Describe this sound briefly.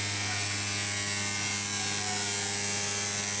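Sawdust drum dryer installation running: a loud, steady machine hum with a strong low tone under an even rushing noise.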